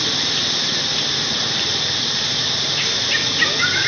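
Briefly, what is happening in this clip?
Steady high insect chorus.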